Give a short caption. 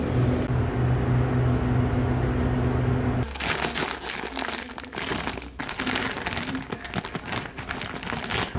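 Cooking sounds at a stove.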